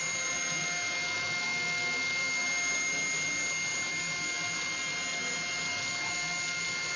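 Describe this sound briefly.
CNC milling machine spindle running with a steady high whine while a small end mill cuts a bone guitar-nut blank.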